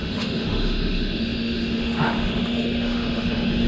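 Bow-mounted electric trolling motor running with a steady hum, with a couple of faint clicks.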